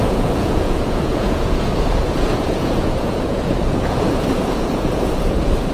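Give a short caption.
Rough surf and choppy water with wind buffeting the microphone.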